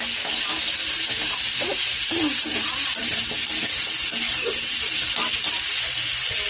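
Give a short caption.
Small whole onions sizzling in hot oil in an iron wok, with a steady frying hiss. A metal spatula stirs them and scrapes the pan now and then, giving short clicks.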